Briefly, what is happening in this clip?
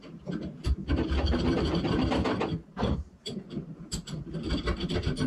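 Steel lock nuts being threaded by hand onto zinc-plated U-bolts, a scratchy metal-on-metal rasp in two long stretches with a sharp click between them.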